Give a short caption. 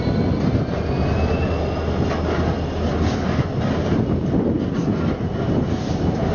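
Container freight train passing close at speed: a steady rumble and clatter of wagon wheels on the rails.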